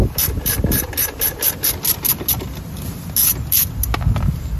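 Hand ratchet clicking in quick, even strokes, about five clicks a second, as it turns a fastener under the dashboard, with a few more clicks a little later.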